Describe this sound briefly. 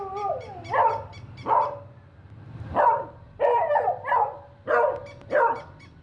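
Beagle barking again and again in short clusters at a moving toy dog, a few barks drawn out into a brief held bay.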